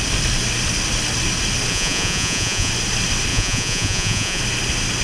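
Small tour boat's motor running steadily under way: a low even hum under a loud, steady high-pitched hiss. It cuts in suddenly at the start.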